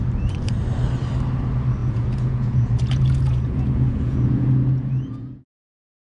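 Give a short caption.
A steady low engine drone.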